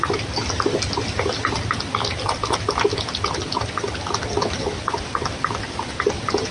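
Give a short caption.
Red fox lapping raw egg from an enamel bowl: quick, irregular wet licks and small tongue clicks, fairly faint.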